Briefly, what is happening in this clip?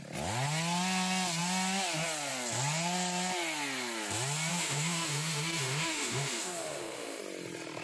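Stihl two-stroke chainsaw cutting through a felled tree trunk.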